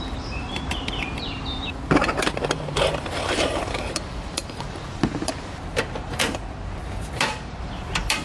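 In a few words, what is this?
moka pot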